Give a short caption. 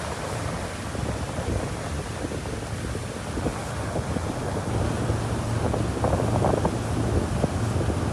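Wind buffeting the microphone and water rushing past the hull of a Leopard catamaran under way, over a steady low engine hum.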